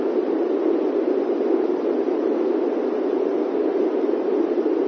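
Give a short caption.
Electric fan running steadily: an even, low rushing noise that never changes.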